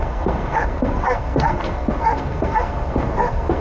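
Footsteps of a man walking on a paved sidewalk, about two steps a second, with short high chirping notes between them.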